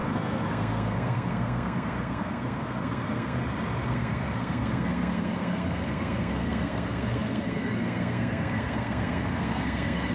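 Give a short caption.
Bus engines running as buses move through a bus station.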